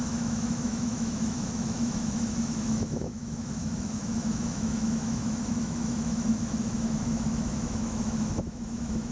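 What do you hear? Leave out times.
A steady low mechanical hum, holding one pitch without rising or falling, with wind rumbling on the microphone.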